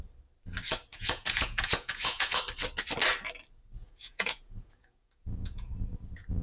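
Tarot deck being shuffled by hand: a quick run of crisp card flicks lasting about three seconds, then a few single card snaps.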